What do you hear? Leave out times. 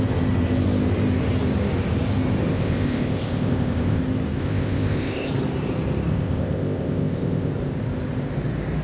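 Road traffic on a busy city street.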